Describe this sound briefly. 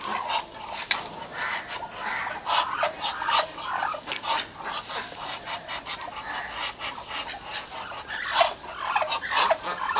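Muscovy ducks making a rapid, continuous run of short breathy calls.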